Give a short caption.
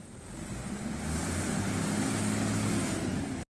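A wheel loader's diesel engine working at a silage heap.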